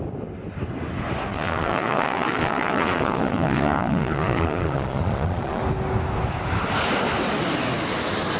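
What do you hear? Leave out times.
Twin-engined jet aircraft flying past.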